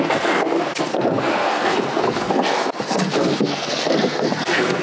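Accordion-folded closed-cell foam sleeping pad being unfolded and spread out by hand right at the microphone: a steady rustling and scraping with many small knocks and rubs.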